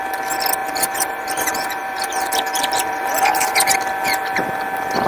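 Paintbrush scratching and tapping on a textured cement wall in small irregular strokes, over a faint steady hum, with a louder scrubbing rustle near the end.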